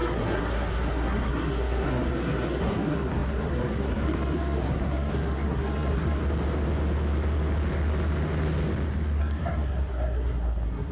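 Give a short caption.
Lincoln Mark VIII's V8 heard from inside the cabin at racing pace, its pitch rising and falling as the driver accelerates and lifts. The tyres squeal through the corners.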